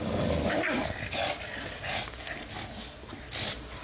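Dogs at play over a toy: a short growl about half a second in, then a few short breathy bursts.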